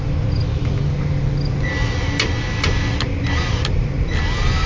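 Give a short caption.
Power drill driving screws through aluminum fascia in several short bursts, with a steady low hum underneath.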